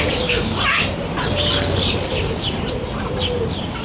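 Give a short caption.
Birds calling: a run of short, high chirps and peeps throughout.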